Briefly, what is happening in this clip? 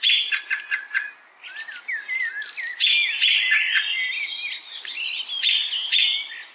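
Birds chirping and calling together: a busy chorus of short, sharp chirps and quick trills, several overlapping at once with hardly a gap.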